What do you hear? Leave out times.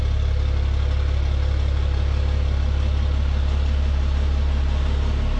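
6.7 Cummins turbo-diesel idling steadily, with the exhaust routed out the rear tailpipe and the hood stack shut off.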